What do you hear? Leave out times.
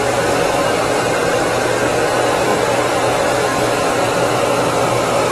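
Handheld electric blow dryer running steadily, drying a wet dog's coat.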